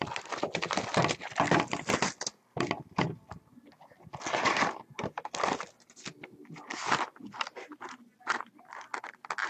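Plastic shrink wrap being torn and crinkled off a cardboard trading-card hobby box, then the box handled and opened: irregular crackling and rustling in quick bursts.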